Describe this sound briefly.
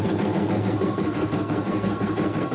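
CNY E900 computerized embroidery machine stitching in a fast, even rhythm of needle strokes.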